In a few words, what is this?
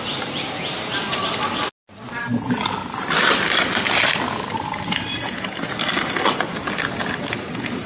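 plastic wrapper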